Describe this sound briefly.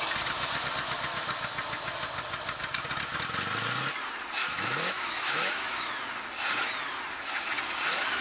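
1977 Dodge D150 Adventurer's carbureted engine running.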